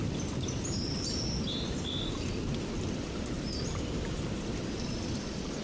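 Nature ambience: a steady low rushing noise, with short high bird chirps scattered over it, most of them in the first two seconds.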